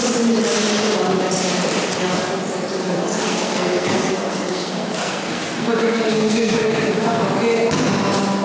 kutna hora - gask coffee
coffee place, gask (central bohemian state gallery), kutna hora, visual arts